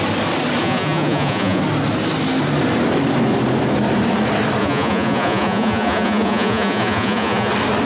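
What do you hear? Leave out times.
Several hobby stock dirt-track race cars' engines running as they circle the oval. It is a steady, loud engine drone whose pitch shifts as cars accelerate and pass.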